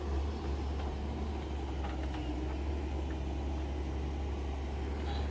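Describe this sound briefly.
Diesel engines of a road roller and a Doosan DX140W wheeled excavator running steadily with a deep, continuous drone, as the roller compacts the excavated plot. A few faint clicks over it.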